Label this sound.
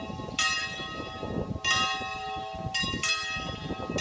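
church bell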